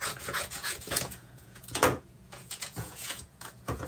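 Cardstock being handled and cut with scissors on a wooden desk: irregular rubbing, sliding and rustling of card, the loudest scrape about halfway through.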